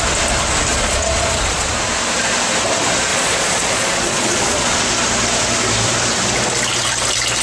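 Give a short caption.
Water running and splashing through saltwater aquarium holding tanks, a steady rush with a low machine hum beneath it.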